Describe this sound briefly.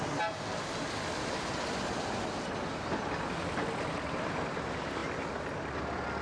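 Street traffic running steadily.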